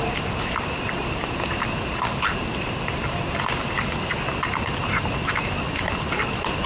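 A feeding hog chewing: faint, irregular crunching clicks, a few a second, over a steady high-pitched hum.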